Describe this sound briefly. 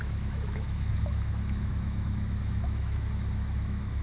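Steady low rumble of wind buffeting the microphone at the creek edge.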